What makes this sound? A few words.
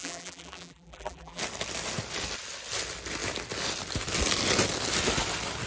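dog toy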